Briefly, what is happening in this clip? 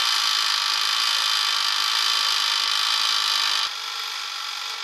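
Plastic zip-top bag crinkling and crackling as food is kneaded with seasonings inside it, after a few scattered taps and clicks.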